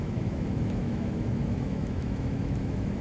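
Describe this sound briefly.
Airbus A380's Rolls-Royce Trent 900 turbofans at climb power, heard inside the cabin over the wing: a steady, loud engine noise with a low hum running through it.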